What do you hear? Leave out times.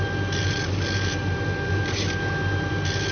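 Laser engraving machine raster-engraving a beech-wood name plate.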